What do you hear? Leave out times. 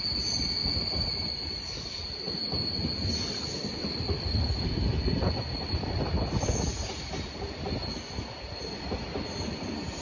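Eurostar Class 373 high-speed train running slowly past.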